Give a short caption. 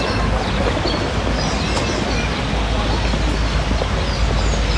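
Small birds chirping and twittering again and again over a steady outdoor hiss.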